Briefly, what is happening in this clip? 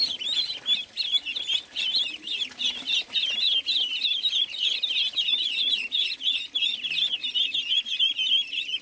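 A flock of goslings peeping continuously, many high, rapid cheeps overlapping.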